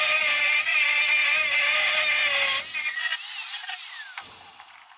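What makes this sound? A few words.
angle grinder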